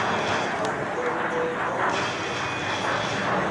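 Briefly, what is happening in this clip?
Swept-wing jet fighter in afterburner running loud as it makes low passes.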